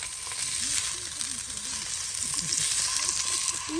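Tempura frying in hot oil: a steady crackling sizzle, with faint voices underneath. A strong, steady pitched tone comes in just before the end.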